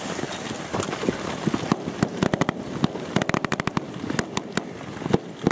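Bursts of automatic gunfire: rapid, irregular sharp cracks in clusters, thickening from about two seconds in. This is covering fire for troops moving up on foot.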